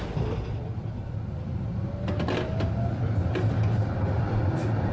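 Düwag GT6Z articulated tram heard from inside, pulling away. A clunk at the start, then a low rumble that slowly builds, a faint rising whine about two seconds in, and a few sharp clicks.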